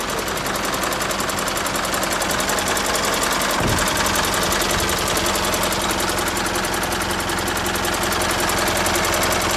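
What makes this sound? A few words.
diesel engine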